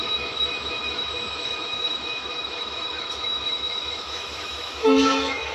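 Passenger train running, heard from an open coach door: steady rumble of wheels on rail with a quick low pulsing and a faint high whine. A train horn gives one short blast about five seconds in.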